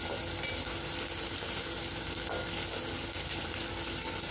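Chopped onions sizzling steadily in hot oil in a metal pot while being stirred with a wooden spatula, with a few light taps of the spatula against the pot.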